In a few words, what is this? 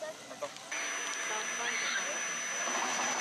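roller coaster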